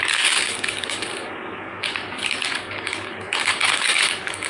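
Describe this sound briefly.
Foil-lined plastic candy sachets crinkled and torn open by hand, in several loud bursts of crackling with small rustles and clicks between.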